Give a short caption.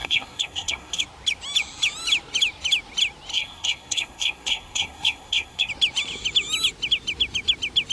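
A wader calling over and over.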